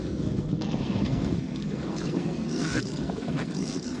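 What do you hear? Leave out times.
A steady low rumbling noise with scattered light clicks and knocks throughout.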